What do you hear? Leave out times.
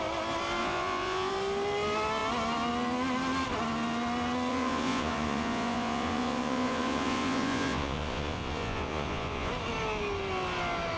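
Ferrari 333 SP's racing V12 engine heard onboard, pulling hard through the gears with several quick upshifts, each a short drop in pitch before it climbs again.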